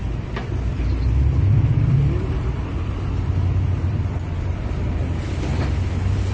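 Steady low rumble of street traffic under a couple of sharp knocks on the steel taco griddle. About five seconds in, a high hiss starts as something hits the hot griddle and sends up steam.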